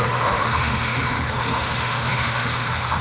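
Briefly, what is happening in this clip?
Rheem Richmond toilet flushing from a push-button flush valve: water rushing and swirling in the bowl, running on steadily for the whole stretch, with a steady low hum underneath.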